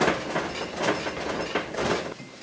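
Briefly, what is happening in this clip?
Buckwheat soba dough being kneaded by hand on a wooden board.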